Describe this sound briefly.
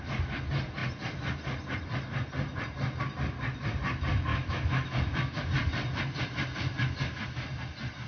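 Steam locomotive working toward the listener, its exhaust chuffing in a fast, even rhythm over a low rumble.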